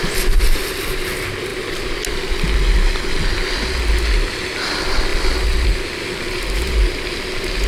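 Wind gusting on the microphone in low, rumbling buffets that come and go, over a faint steady hum, with one sharp click a little under two and a half seconds in.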